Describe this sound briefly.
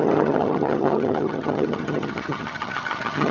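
Single-cylinder diesel engines of two-wheel walking tractors running under load as they pull trailers of rice sacks.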